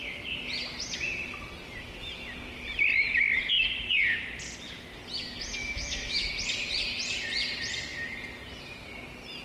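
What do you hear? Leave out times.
Birds chirping.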